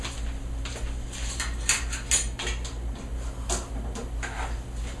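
Steady low electrical hum, with a few light clicks and taps scattered through it.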